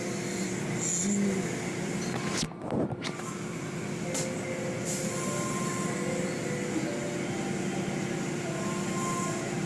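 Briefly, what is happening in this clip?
Automatic car wash at work: steady spraying and splashing of water and soap foam over a vehicle as the cloth wash strips and brushes move across it, over a steady machinery hum.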